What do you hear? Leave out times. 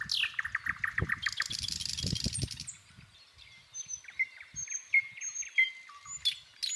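Many small birds chirping and trilling, their calls overlapping almost without a break.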